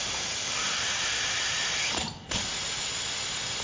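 Butane gas hissing steadily as it is transferred from an upside-down refill canister into a handheld butane soldering torch's handle, the tank still filling. A little over two seconds in, the hiss cuts out for a moment, with a click at each end.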